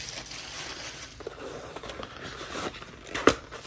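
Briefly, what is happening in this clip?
A cardboard trading-card box being handled and opened by hand: rustling and scraping of cardboard with some crinkling of plastic wrap.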